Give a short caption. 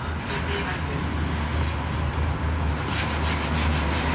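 Steady low mechanical hum under a rough, hissing noise.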